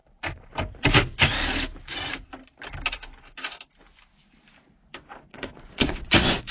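Irregular clicks, scrapes and rattles of a wrench and loosened dashboard parts as the factory stereo's 10 mm mounting bolts are undone and the radio is worked loose, with a louder rasping burst about a second in and another near the end.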